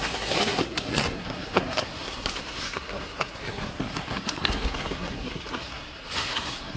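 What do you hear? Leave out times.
Mountain bike being ridden along a muddy trail: continuous noise of tyres rolling over dirt and through wet mud, with frequent small rattles and knocks from the bike over rough ground.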